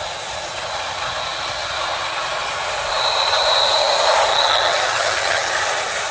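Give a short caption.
Battery-powered toy trains, a Plarail Kintetsu Urban Liner and a toy City Train, running on plastic track: small motors whirring with a thin high whine and wheels clattering.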